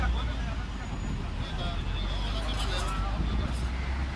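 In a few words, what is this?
truck engine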